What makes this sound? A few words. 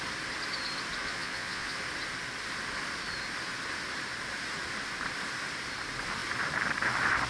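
outdoor ambience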